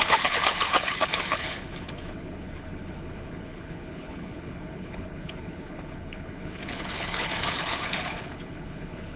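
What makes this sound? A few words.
iced drink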